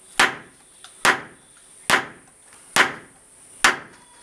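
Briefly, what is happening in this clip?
Hammer striking a wood chisel as it cuts into a wooden door frame. There are two blows, a pause.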